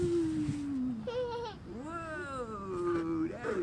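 Excited wordless voices cheering a toddler coming down a playground slide. One long call slowly falls in pitch over about the first second, then several shorter calls rise and fall.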